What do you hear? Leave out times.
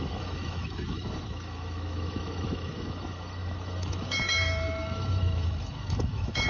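Small motorcycle's engine running as it is ridden through city streets, a steady low drone mixed with wind and road noise.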